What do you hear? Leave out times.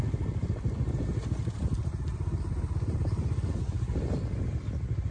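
Motorcycle engine running steadily under way, a fast, even low pulsing with no change in pace.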